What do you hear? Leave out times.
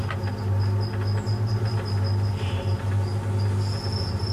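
An insect chirping in a steady high, pulsing trill over a steady low hum.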